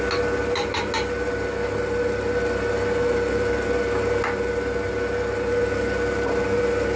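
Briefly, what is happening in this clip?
Oster stand mixer's motor running at a steady low to medium-low speed, its flat beater working a thick, dense batter.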